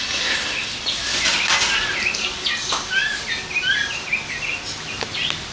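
English Cocker Spaniel puppies squeaking and whimpering: a quick run of about a dozen short, high squeaks in the middle, with two sharp clicks.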